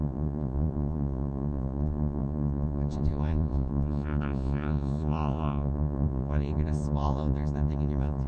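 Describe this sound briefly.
Loud, steady low drone of a car cabin on the move: engine and road noise heard from inside the vehicle.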